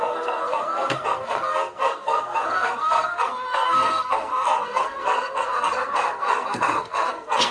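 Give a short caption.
A flock of brown laying hens clucking and calling together, many overlapping calls without a break, with scattered light clicks and knocks among them.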